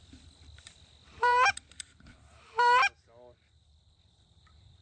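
Hand-blown goose call giving two loud honks about a second and a half apart, each breaking sharply from a low note to a high one, then a fainter, lower honk. The calls are made to draw passing geese toward the decoys.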